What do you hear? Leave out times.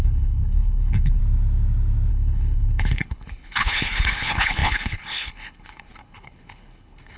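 Road and engine noise inside a moving car, a steady low rumble.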